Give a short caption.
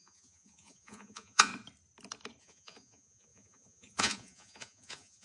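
Pliers working at a small pin in the metal spring barrel of a Victor II phonograph motor: scattered clicks and scrapes of metal on metal and glove rustle as the pin is gripped and pulled.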